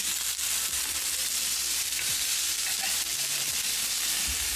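Breadcrumb-coated Dover sole fillets sizzling steadily in shallow olive oil on a hot tawa, with a few light taps of a metal slotted turner as the fillets are turned over.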